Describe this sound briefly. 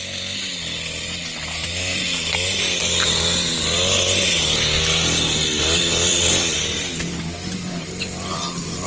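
A steady low motor hum.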